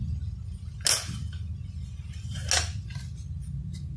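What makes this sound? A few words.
toy gun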